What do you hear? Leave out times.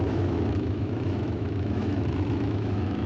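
Several historic racing motorcycle engines running loudly together and being revved, a dense steady drone during a Le Mans-style start.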